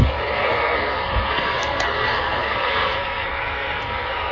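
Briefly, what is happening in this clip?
AM radio tuned to 820 kHz (WBAP) giving steady hiss and static crackle, with faint muffled station audio underneath.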